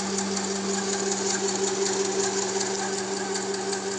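Shoebox Freedom 8 high-pressure air compressor running steadily while filling a 4500 psi air tank: an even hum with a rapid light ticking over it.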